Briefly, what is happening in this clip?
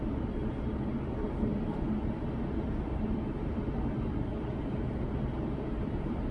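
Airbus A350-900 cabin noise before takeoff: a steady low rumble of the engines and airframe heard from inside the cabin.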